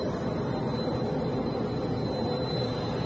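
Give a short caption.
Aircraft engine running: a loud, steady rushing noise with a high steady whine that grows louder.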